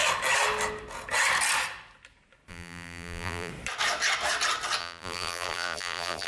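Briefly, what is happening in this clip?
A small wood lathe running with sandpaper held against a spinning beech handle: a steady motor hum under the rasp of sanding. After a cut, rhythmic rasping strokes of a hand tool come in short spurts.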